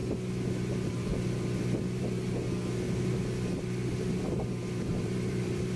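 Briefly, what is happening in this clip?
Speedboat engine running steadily at cruising speed, a loud constant drone that holds one pitch throughout.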